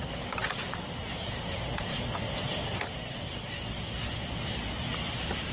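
Night insects calling: a steady high-pitched trill with a softer pulsing call beneath it, and a few scattered sharp ticks.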